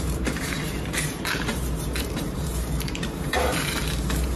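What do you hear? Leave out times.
Whole spices and dal dropped by hand into a dark metal kadai: a light scattered pattering of falling grains with a few clicks.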